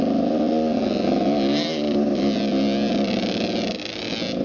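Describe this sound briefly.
Dirt bike engine revving up and easing off again and again, its pitch rising and falling with the throttle over rough trail, with a few short drops in level.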